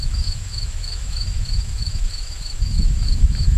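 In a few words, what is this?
cricket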